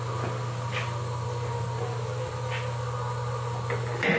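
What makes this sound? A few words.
hold-down clamp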